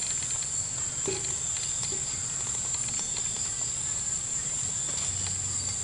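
Steady high-pitched drone of insects, with a few faint small clicks over it.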